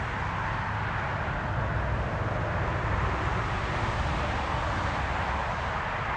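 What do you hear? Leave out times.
Airbus A320neo's Pratt & Whitney geared turbofan engines running as the airliner rolls along the runway after landing: a steady rushing jet noise over a low rumble.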